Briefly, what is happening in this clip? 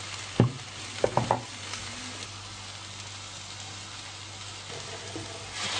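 Onions, green chillies and potato pieces sizzling in hot oil in a wok, a steady frying hiss with a few sharp knocks now and then.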